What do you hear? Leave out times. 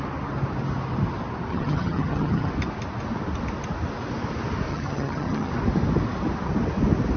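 Wind buffeting the microphone outdoors, a low, rumbling noise that rises and falls in gusts.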